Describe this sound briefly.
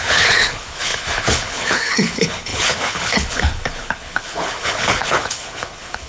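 A cat scrabbling and rubbing against sofa upholstery, with irregular soft knocks and clicks.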